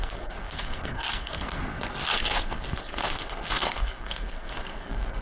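Trading card pack wrapper being torn open and crinkled by hand. It makes a few short, quiet rustling tears, most of them between about one and three and a half seconds in.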